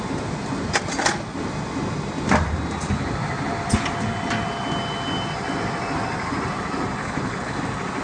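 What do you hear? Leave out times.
GUR-IS PS-ROLL 420 bag-making machine running, sealing and perforating polyethylene film into bags on a roll: a steady mechanical noise with a few sharp clicks and knocks at irregular intervals.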